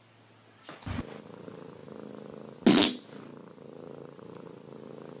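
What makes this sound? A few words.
cat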